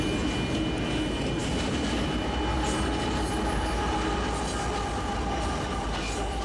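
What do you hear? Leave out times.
A train rolling past on the rails: steady loud rumble and rail noise of the cars, with a thin high-pitched squeal held throughout.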